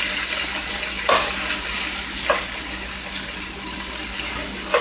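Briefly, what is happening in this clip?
Browned beef short ribs and onions sizzling steadily in oil in a hot skillet, with a dozen or so sharp clicks of metal tongs against the pan as pieces are lifted out.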